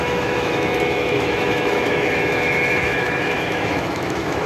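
O gauge model freight train running past, led by Chessie System diesel locomotives: a steady rolling rumble of wheels on track, with a few steady tones over it that fade out about four seconds in.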